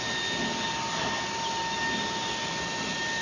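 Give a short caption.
Kongsberg XP cutting table's milling spindle running at 55,000 rpm, a steady whine, as it routes 1-inch Gatorfoam at 500 inches per minute. Under it a steady rushing noise. The whine fades briefly a few times.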